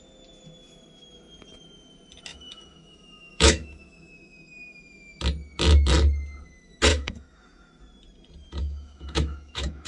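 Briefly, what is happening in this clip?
Hacksaw cutting a slot in the head of a small metal screw held in a vise.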